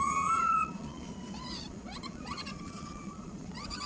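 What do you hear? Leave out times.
Young macaques calling.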